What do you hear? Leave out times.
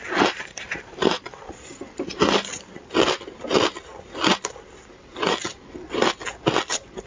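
Close-up crunching and chewing of powdery freezer-frost ice, a rapid run of crisp crunches one after another.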